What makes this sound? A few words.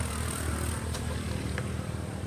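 engine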